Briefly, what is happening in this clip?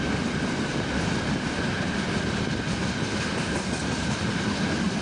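Freight train of open gondola wagons rolling steadily past close by: wheels rumbling and clattering over the rail joints, with a thin steady high ring above the rumble.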